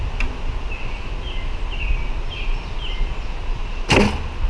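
A Muzzy Addict takedown recurve bow is shot once about four seconds in, a single sharp snap of string and arrow. The arrow leaves at about 97 feet per second.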